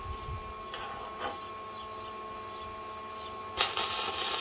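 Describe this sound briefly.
Stick (MMA) welding arc from a 2.5 mm Chem-Weld 8200 rutile-basic electrode.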